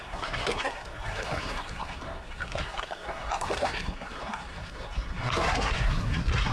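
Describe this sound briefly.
River water sloshing and splashing close to the microphone.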